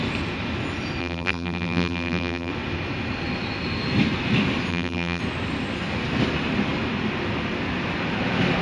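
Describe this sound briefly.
TGV high-speed train rolling past along the platform: a steady rumble of wheels on rail, with irregular knocks as the wheels run over rail joints.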